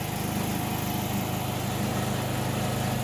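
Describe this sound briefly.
Snapper joystick zero-turn riding mower running steadily with its cutting deck engaged, an even engine hum that holds the same speed throughout.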